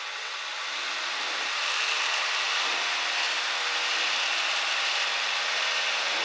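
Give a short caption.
Cessna 172's engine and propeller at full power during the takeoff roll, heard inside the cabin.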